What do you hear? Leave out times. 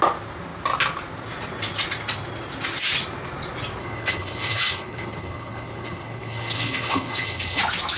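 A spatula clanking and scraping against a dosa pan on a gas stove, with several sharp knocks of kitchen utensils.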